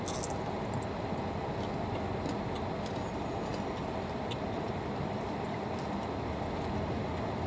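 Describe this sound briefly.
Steady road and engine noise inside the cabin of a moving car, with a few small clicks scattered through it.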